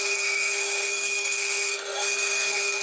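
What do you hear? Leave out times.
Jet variable-speed bandsaw with a 6 mm bimetal blade cutting a curved profile in 12C27 stainless steel sheet: a steady motor hum under the rasp and hiss of the blade in the steel, with a high ringing note.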